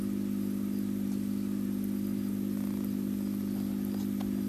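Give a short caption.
Steady mechanical hum with several steady low tones, and a few faint small clicks.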